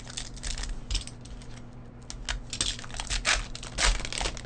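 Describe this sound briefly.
Foil trading-card pack wrapper being cut and torn open, crinkling in bursts of short sharp tears and rustles.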